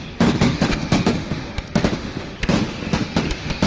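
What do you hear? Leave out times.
Fireworks display.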